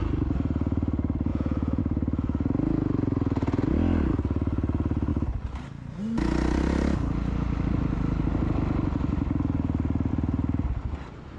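Motocross dirt bike engine running hard under throttle on a track, with a short dip about five and a half seconds in before it pulls again. Near the end the engine drops to a low idle, with one quick rev rising and falling.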